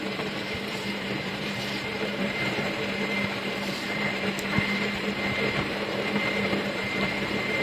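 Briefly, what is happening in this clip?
Air conditioner running with a steady hum and a faint high whine, and a couple of faint ticks along the way.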